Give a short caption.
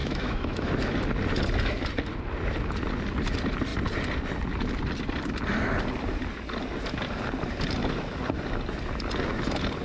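Mountain bike descending a dirt singletrack at speed: tyres running over dirt and roots, with steady knocks and rattles from the bike over the bumps. Wind buffets the microphone throughout.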